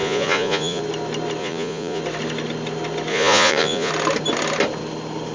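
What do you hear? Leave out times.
Industrial Yamato overlock (serger) sewing machine with its motor humming steadily.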